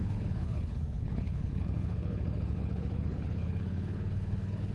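Yamaha V Star 1300's V-twin engine running steadily as the motorcycle rides along at low street speed, heard from the rider's seat.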